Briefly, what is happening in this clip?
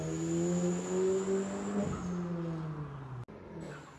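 Skoda Octavia 1.8 TSI, a remapped turbocharged four-cylinder with a Borla twin exhaust, accelerating hard away.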